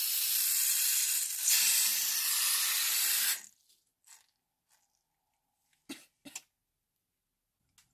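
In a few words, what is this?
aerosol spray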